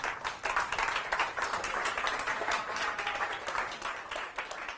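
Audience applauding: many people clapping at once, starting suddenly and easing off near the end.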